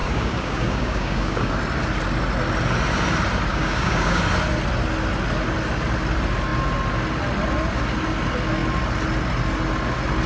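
City street traffic and the engine of an NYPD Emergency Service truck running as it slowly pulls away. The rumble stays steady throughout, with a louder rushing noise from about one and a half to four and a half seconds in.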